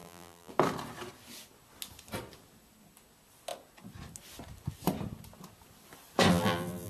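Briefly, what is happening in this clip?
Oven door of an electric cooker being handled as a pizza goes in: a series of knocks and clicks.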